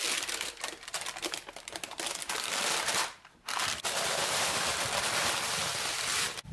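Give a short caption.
Baking parchment paper crinkling and rustling as it is handled and pulled out from under a baked pie crust.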